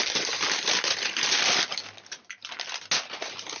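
Packing paper rustling and crinkling as it is handled and pulled out of a folded football jersey, busiest in the first half and ending with a short sharp crackle.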